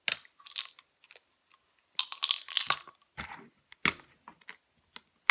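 Sharp plastic clicks and taps of prescription pill bottles, caps and pills being handled while a pill organizer is filled. There is a quick flurry of clicks about two seconds in, and single clicks follow every half second or so.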